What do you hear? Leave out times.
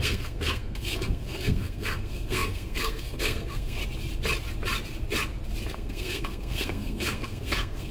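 Metal spatula scraping and stirring dried, crystallised sugar around a steel kadhai.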